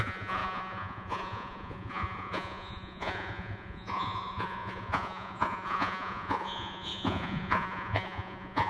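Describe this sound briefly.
Pickleball paddles striking plastic pickleballs during rallies.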